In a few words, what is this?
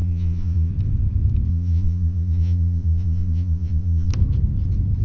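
rumble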